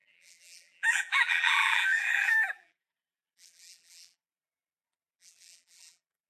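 Red junglefowl rooster crowing once, a single crow of under two seconds that starts about a second in and cuts off sharply.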